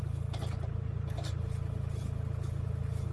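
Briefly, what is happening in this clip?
Compact track loader's diesel engine running steadily under load while its hydraulic power rake rotor churns gravel. Scattered clicks of stones clatter and scrape throughout.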